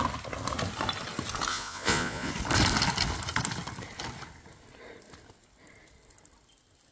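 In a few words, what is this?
footsteps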